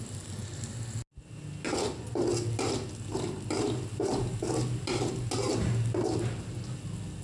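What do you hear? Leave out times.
Ground shallot, garlic and chili paste frying in hot oil in an aluminium wok.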